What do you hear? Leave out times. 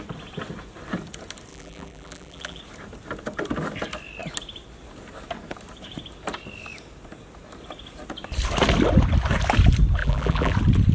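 Scattered knocks and clatter of bamboo poles being handled on a lashed bamboo raft, with short high chirps in between.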